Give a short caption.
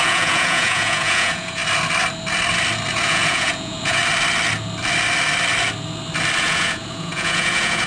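Wood lathe spinning a large wooden pedestal blank while a hand-held turning tool cuts it in a run of short passes with brief breaks.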